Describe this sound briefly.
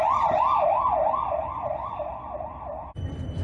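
Siren of a fire-service ambulance van closing in from behind.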